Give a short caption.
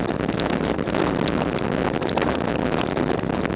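Road bike rattling hard over rough cobblestones at about 30 km/h: a loud, steady clatter of countless small jolts, with wind noise on the microphone.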